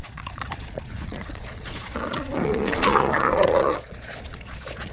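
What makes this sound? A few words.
dog growl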